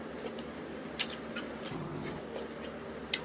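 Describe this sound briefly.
Crunching and chewing of raw cucumber in a person's mouth.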